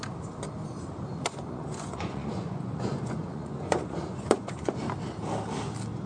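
Honda portable inverter generator running with a steady low hum, with a few sharp clicks and knocks as its power cord is handled.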